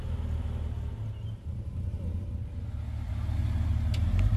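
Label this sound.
car engine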